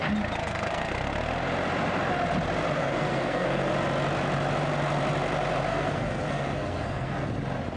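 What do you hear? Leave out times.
A CLAAS Talos 240 tractor's diesel engine running steadily under load as it pushes and works soil.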